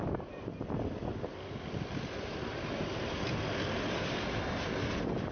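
Lockheed C-130H Hercules's four Allison T56 turboprop engines running at takeoff power, a loud, steady drone as the aircraft rolls down the runway and lifts off.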